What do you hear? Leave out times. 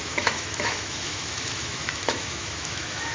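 Sliced white onion and garlic sizzling as they sauté in a nonstick wok, with a steady frying hiss.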